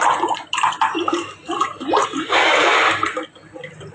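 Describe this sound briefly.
Orange juice poured from a plastic bottle into a glass tumbler.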